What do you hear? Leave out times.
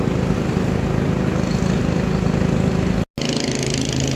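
A small engine running steadily with an even low hum.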